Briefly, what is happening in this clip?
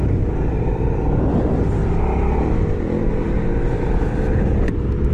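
Yamaha Bulldog BT1100's air-cooled V-twin engine accelerating under the rider, its pitch climbing steadily.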